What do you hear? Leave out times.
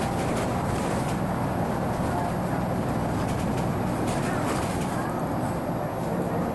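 Interior of a Wright Solar single-deck bus on the move: the diesel engine runs steadily through its ZF automatic gearbox, with road noise and a few brief knocks and rattles from the doors and fittings.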